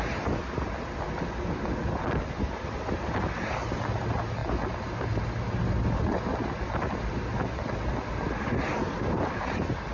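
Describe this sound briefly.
1956 Ford Thunderbird's V8 under way, with wind and road noise throughout.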